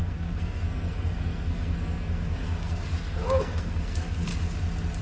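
An engine idling steadily with a low, rapidly pulsing rumble. A short call rises and falls once about three and a half seconds in.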